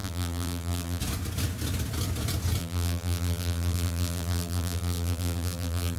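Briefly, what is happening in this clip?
A few sharp knocks.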